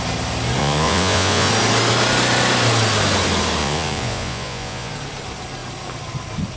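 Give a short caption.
Subaru Impreza WRX STI's turbocharged flat-four boxer engine idling steadily.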